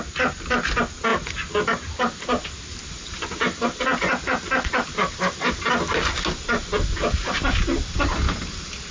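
Chickens clucking, a flock giving many short calls in quick succession.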